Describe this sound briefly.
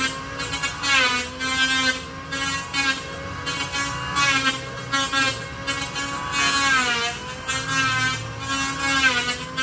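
Power woodworking tool working a wooden plank: a steady motor whine that drops in pitch several times as the tool bites into the wood, with a rapid repeating stroke noise throughout.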